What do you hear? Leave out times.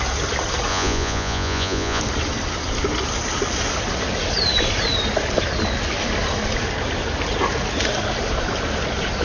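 Outdoor ambience: a steady rush like running water.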